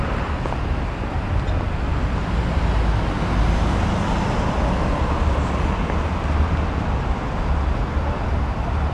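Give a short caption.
Steady low rumble of city road traffic, with faint indistinct voices in the background.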